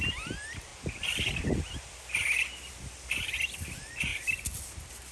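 A bird calls over and over, a short bright chirp about once a second, some with a sliding note. Underneath are irregular low thuds and rustling as an Asian elephant walks and feeds in tall grass.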